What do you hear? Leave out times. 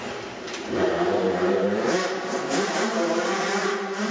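Motocross bike engine revving, its pitch rising and falling again and again as the throttle is opened and closed.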